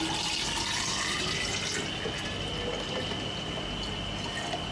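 Salt brine pouring from a stainless steel pot into a glass jar of raw chicken eggs, splashing and trickling as the jar fills, loudest in the first two seconds and then a softer stream, the brining step of making salted eggs.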